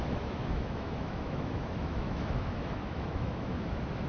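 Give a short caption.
Fast river water rushing over rocky rapids in a steady, unbroken rush, with wind on the microphone.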